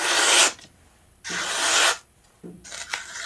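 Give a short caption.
A Damascus chef's knife blade being wiped by hand with a wipe: three rubbing swipes along the steel, the last one the longest.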